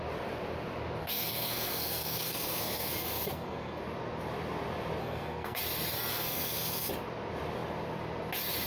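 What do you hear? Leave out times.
Manncorp 384v pick-and-place machine working through placements at reduced speed.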